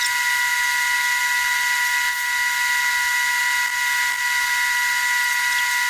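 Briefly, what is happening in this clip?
Steady mechanical drone.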